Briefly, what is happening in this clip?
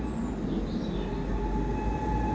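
Passing train: a low rumble that builds as it draws close.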